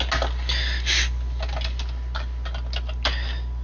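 Computer keyboard typing, faint: a quick run of keystrokes in the first second or so, then a few scattered key presses, over a low steady hum.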